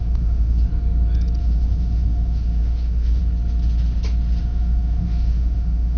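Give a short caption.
Steady low rumble of a moving train heard from inside the carriage as it runs over the tracks, with a faint constant whine above it.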